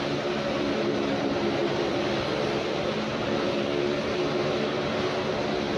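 Motorcycle and car engines running hard as they circle the vertical wooden wall of a well-of-death drum, a loud, steady engine drone.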